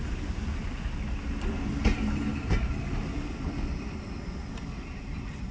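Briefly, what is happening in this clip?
Carriages of the steam-hauled Jacobite train rolling past on departure.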